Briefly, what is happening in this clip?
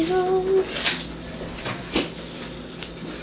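Pencil lead scratching and tapping lightly on paper while drawing.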